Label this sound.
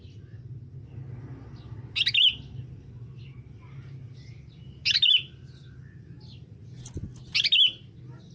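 bulbul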